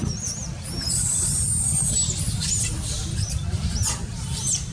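Baby macaque squeaking: a string of short, high-pitched squeaks, with one longer squeal from about a second in that falls away at its end.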